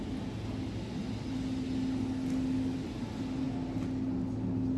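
Supermarket background noise: a steady low hum and rumble, with a few faint rattling ticks, as a shopping cart is pushed along the tiled floor past refrigerated display cases.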